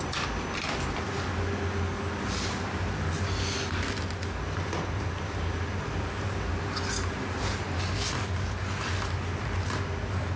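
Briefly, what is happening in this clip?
A steady low machine hum, with scattered light knocks and clicks as a blade and hands work long sub sandwiches on a stainless steel counter.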